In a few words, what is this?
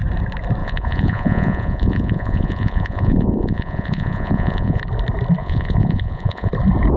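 water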